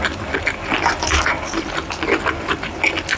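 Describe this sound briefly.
Close-miked eating of fried rice and stir-fried chicken and vegetables: a steady run of small, wet mouth clicks from chewing.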